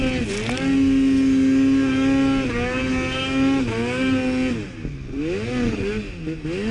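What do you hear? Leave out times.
Mountain snowmobile's two-stroke engine revving up and down under throttle in deep powder.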